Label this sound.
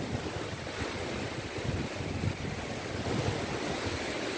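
waves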